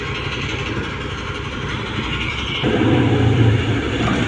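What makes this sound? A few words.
truck engine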